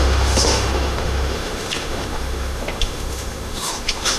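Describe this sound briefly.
Close-miked chewing of rice and small fried fish eaten by hand, with scattered wet mouth clicks and lip smacks.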